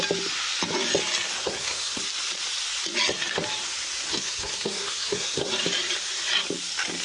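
Blue crabs frying in pepper masala in a large metal pot, sizzling steadily while a flat spatula tosses them, with repeated irregular knocks and clatter of spatula and crab shells against the pot. This is the final toss in pepper powder, just before the pot comes off the heat.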